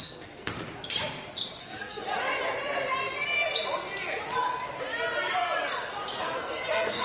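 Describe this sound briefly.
Basketball bouncing on a hardwood gym floor during play, with repeated sharp thuds, amid players' and spectators' voices echoing in a large gym.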